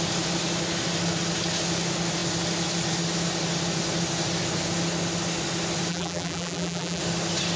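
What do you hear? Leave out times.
Kitchen range hood fan running steadily with a low hum and a whoosh of air.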